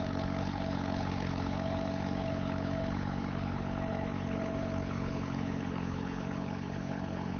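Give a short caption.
New Holland 3630 tractor's diesel engine running steadily while pulling a cultivator through tilled soil.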